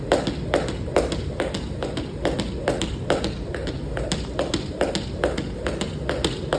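Jump rope skipping on a wrestling mat: a thin cable rope ticks against the mat on each turn as the feet land, in an even rhythm of about two and a half taps a second.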